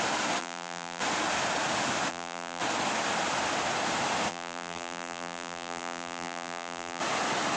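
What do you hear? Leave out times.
Muddy river in flood rushing over rocks and gravel bars in rapids: a steady, unbroken rush of fast water. It is running high with the rain of a tropical storm.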